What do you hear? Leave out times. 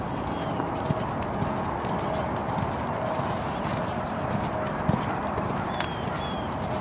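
Hoofbeats of a horse loping under a rider on soft arena dirt.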